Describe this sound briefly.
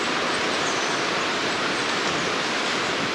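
Steady rushing background noise of a woodland.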